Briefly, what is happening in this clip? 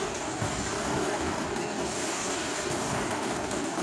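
Fireworks display going off in a dense, continuous barrage of bangs and crackles.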